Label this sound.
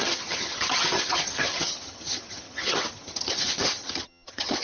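footsteps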